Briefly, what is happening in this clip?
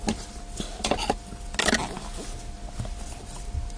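Scattered light clicks, clinks and knocks of metal and plastic parts as a Hilti TE 700 breaker's gearbox housing is handled and its orange filler cap fitted, with a handful of sharper knocks. A faint steady hum runs beneath.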